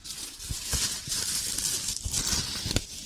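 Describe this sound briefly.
Clear plastic wrapping crinkling and rustling as it is handled.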